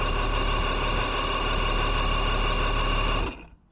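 Electric starter cranking a 1985 Mercury 90 hp two-stroke outboard without it catching: a steady whine with a fast, even beat that cuts off about three and a half seconds in. The engine is being turned over to check for spark at the plugs with an inline spark tester, after a faulty switch box was replaced.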